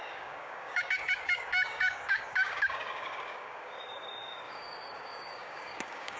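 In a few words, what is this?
turkey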